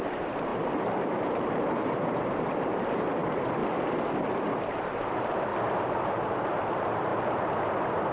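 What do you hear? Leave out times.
A heavy torrent of foaming water rushing and churning as a loud, steady noise.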